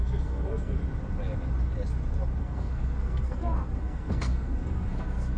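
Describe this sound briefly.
Cabin noise inside a Bombardier CRJ1000 taxiing.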